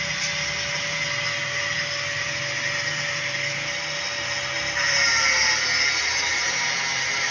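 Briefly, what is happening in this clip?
Angle grinder cutting through steel rebar: a steady high motor whine over a rasping grinding hiss.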